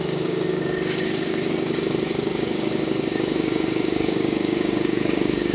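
Old Quincy 210 air compressor, belt-driven by an electric motor, running steadily with a rapid even pulse as it pumps up a 30-gallon tank from empty; it runs quiet.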